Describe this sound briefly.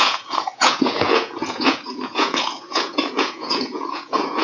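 Close-up crunching and chewing of a deep-fried, breadcrumb-coated croquette: repeated crisp bites into the fried crust and steady chewing.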